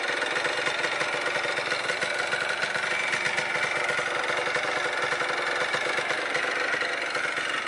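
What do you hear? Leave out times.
Yamaha Blaster's air-cooled two-stroke single-cylinder engine, freshly rebuilt with a new Namura piston, running steadily.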